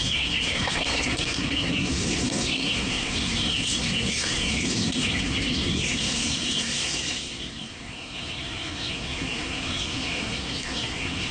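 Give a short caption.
Several birds chirping and singing without a break. Two short, loud hissing bursts stand out.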